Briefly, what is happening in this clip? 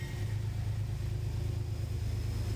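Commuter train approaching and pulling in alongside the platform: a steady low rumble throughout, swelling loudest a little past the two-thirds mark. A thin high whine rises as the train comes alongside.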